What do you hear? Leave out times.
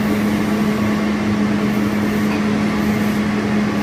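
Steady mechanical hum at one low pitch with a soft hiss, as from a household appliance or fan running in the room. Faint swishes of a deshedding brush drawn through a dog's coat come and go over it.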